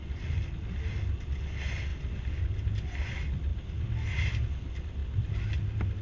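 Headsail being hoisted on a C&C Mirage 24 sailboat: sailcloth rustling and halyard hauled in short repeated pulls about once a second. Under it, a low wind rumble on the microphone.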